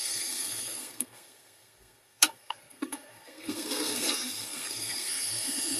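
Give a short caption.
HO-scale model electric locomotive running along the track.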